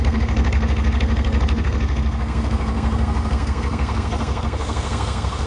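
Narrowboat diesel engine running at low revs with a fast, even beat, easing a little in volume during the second half.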